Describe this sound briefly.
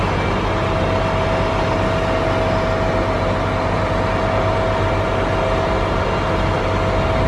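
Truck-mounted hydraulic crane on a flatbed delivery lorry lifting a bulk bag, with the lorry's engine running to power the crane: a steady mechanical drone whose tone shifts slightly in pitch a few times as the crane works.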